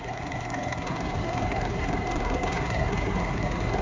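Class 31 diesel locomotive drawing in slowly with its coaches: low engine rumble growing louder as it approaches, with a steady high squeal from the train's wheels.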